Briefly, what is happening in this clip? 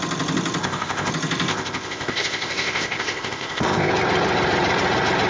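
Engine sounds in spliced clips that cut abruptly from one to the next. One engine is running.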